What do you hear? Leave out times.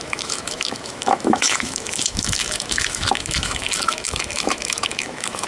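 Landseer Newfoundland puppy chewing a raw chicken leg, bones and all: wet gnawing with irregular sharp crunches and bone cracks, close to the microphone.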